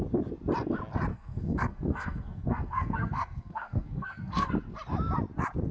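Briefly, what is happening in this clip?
A dog barking and yelping in quick, repeated short bursts, some rising and falling in pitch, over a steady low rumble.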